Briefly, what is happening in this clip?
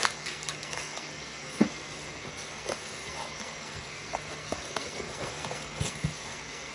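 Plastic packaging rustling and crinkling while a boxed unit is unpacked from black foam inserts, with scattered soft knocks and clicks of handling.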